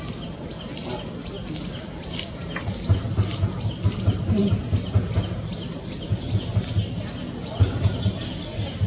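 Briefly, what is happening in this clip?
Outdoor ambience with a steady, high insect chorus.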